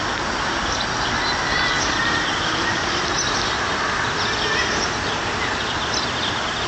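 Outdoor park ambience: a steady low hiss with a few faint, scattered high bird chirps.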